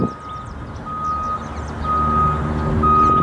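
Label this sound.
reversing beeper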